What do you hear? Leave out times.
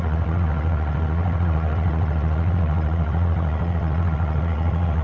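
Boat engine of a wooden abra water taxi running steadily.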